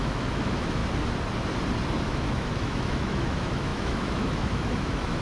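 Steady rushing of a small waterfall pouring through a narrow rock gorge into a pool below, an even, unbroken roar of whitewater.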